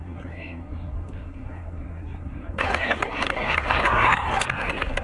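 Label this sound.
children crowd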